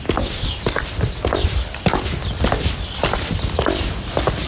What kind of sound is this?
Sound effects > Human sounds and actions
Date and Time: 29th april, 2025 at 7:45 pm Venue: Moreira do Lima, Ponte do Lima Sound type: Sound signal – not characteristic of the venue but stood out from the rest Type of microphone used: Iphone 14 omnidirectional internal microphone (Dicafone was the application used) Distance from sound sources: I recorded with my phone in my hands while walking, so 1 meter approximately